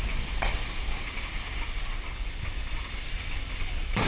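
Aerial firework shells bursting: a fainter bang about half a second in, and a loud, sharp bang near the end.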